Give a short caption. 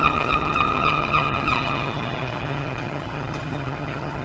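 A gull calling.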